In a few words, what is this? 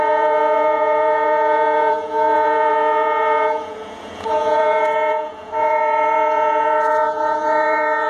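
train horn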